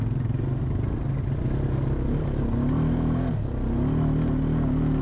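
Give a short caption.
ATV engine running continuously under way, its pitch shifting up and down as the throttle changes, with rushing noise from the ride over it.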